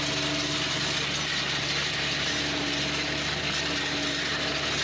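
Tractor running steadily in the field, towing a seed drill, heard from inside the cab: a constant engine hum under a dense mechanical rattle.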